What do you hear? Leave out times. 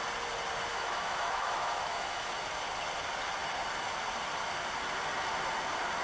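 Room tone.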